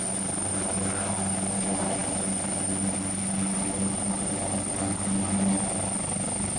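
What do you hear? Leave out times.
AgustaWestland AW139 helicopter's rotor and twin turboshaft engines.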